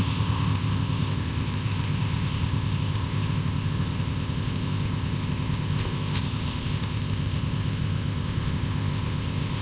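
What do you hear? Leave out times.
A steady, low mechanical drone, like a motor running, that holds constant throughout with no change in pitch or level.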